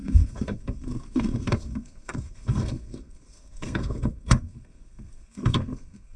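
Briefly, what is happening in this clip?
Irregular knocks, clicks and rubbing from hands working on PVC drain pipes and braided supply hoses under a kitchen sink.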